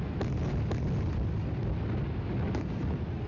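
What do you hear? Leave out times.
Fireworks going off: repeated sharp bangs and crackles over a loud, steady low rumble.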